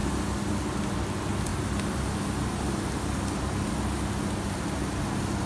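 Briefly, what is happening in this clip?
Commercial gas-and-charcoal yakitori grill running with chicken skewers cooking on it: a steady hiss and hum of burners and fan, with a few faint pops and crackles now and then.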